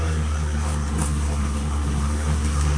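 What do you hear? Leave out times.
Motor scooter engine running hard under load on a steep uphill climb, a steady low drone.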